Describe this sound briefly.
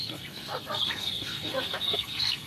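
A flock of young chickens clucking while feeding on grain, with a steady stream of short high-pitched calls.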